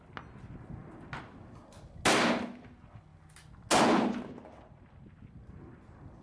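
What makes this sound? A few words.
rifle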